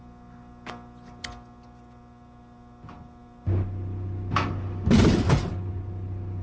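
Soda vending machine starting up with a steady low hum. A click follows, then a loud rattling rumble about half a second long, as a bottle drops down the chute into the tray.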